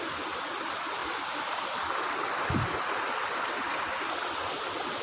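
A small rocky stream cascading over boulders, running in a steady rush of water. There is a single brief low thump about two and a half seconds in.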